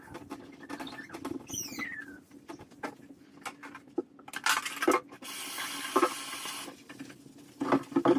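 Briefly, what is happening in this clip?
Toiletries being handled on a bathroom counter: scattered light clicks and taps of bottles, caps and containers.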